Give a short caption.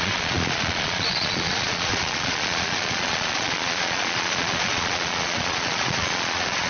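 Flooded river rushing fast and high past trees, a steady rushing noise, with wind gusting on the microphone.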